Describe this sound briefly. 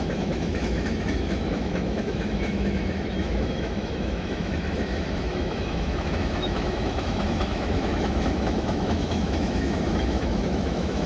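Freight train cars rolling past close by, their wheels clacking over the rail joints in a steady, loud run of rail noise.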